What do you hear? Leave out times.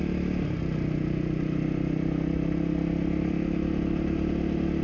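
Dirt bike engine running under way, loud and continuous, its note stepping up and down several times with the throttle.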